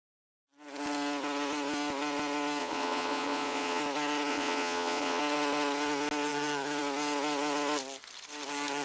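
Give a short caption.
Wasp wings buzzing in flight.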